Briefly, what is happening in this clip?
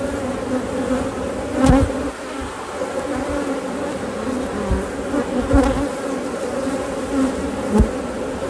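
Honeybees buzzing in a steady hum with overtones, broken by frequent short knocks and clicks.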